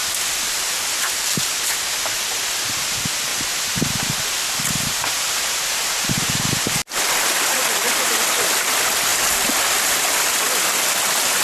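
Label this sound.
waterfall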